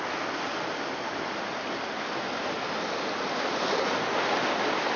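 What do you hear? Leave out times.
Recorded ocean surf played through loudspeakers built into the sculpture, a steady rush of waves that swells and ebbs slowly.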